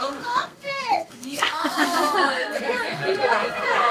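Several people talking and exclaiming over one another, with no pause.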